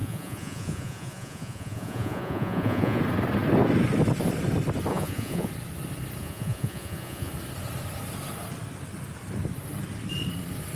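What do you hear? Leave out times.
Motorcycle ridden at low speed in city traffic.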